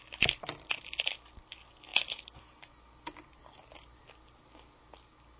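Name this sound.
taco chewing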